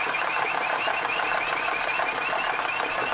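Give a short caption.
Small hand-crank generator cranked flat out, putting out over 800 volts AC. It makes a steady high whine that wobbles slightly with each turn of the handle.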